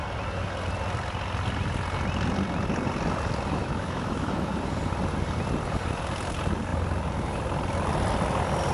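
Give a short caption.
Class 31 diesel locomotive hauling passenger coaches approaches and passes close by.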